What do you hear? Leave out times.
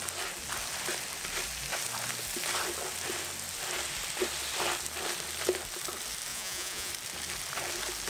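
Crawfish sizzling in a cast-iron skillet, with a wooden spatula scraping and knocking against the pan as they are stirred.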